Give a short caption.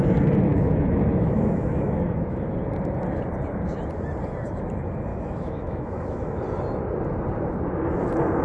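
Jet aircraft flying past.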